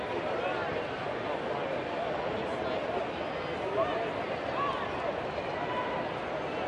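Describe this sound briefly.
Ballpark crowd chatter: a steady hum of many voices from the stands, with no single sound standing out.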